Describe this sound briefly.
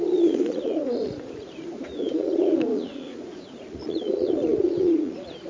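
Domestic pigeons cooing: a run of repeated low, rising-and-falling coos, with faint high chirps above them.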